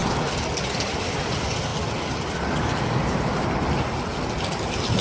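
Steady outdoor background noise, a low rumble with a hiss over it, with a few faint clicks near the end.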